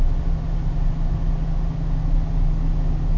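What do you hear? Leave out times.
Car engine idling, a steady low rumble heard inside the cabin.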